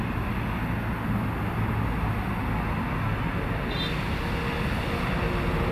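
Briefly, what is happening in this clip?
Oxy-fuel cutting torch burning through steel angle iron: a steady rushing hiss of gas and flame.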